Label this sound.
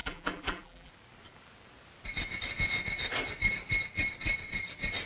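hand tools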